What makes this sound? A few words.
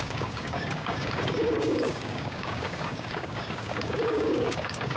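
pigeon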